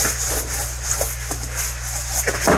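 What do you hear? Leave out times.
Scattered light clicks and taps from hands handling small objects.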